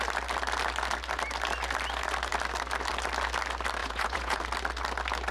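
Crowd applauding, many people clapping steadily.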